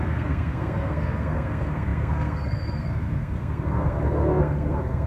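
Steady low rumble of motor traffic.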